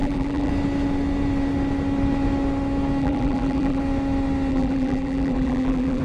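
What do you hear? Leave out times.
A 2023 Suzuki GSX-R600's inline-four engine running steadily under way, its pitch falling slowly.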